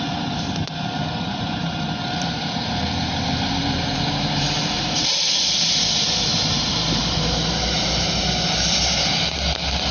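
Class 172 Turbostar diesel multiple unit pulling away from the platform, its diesel engines running and rising in pitch as it accelerates past. Near the end a second train's low rumble builds as it comes in.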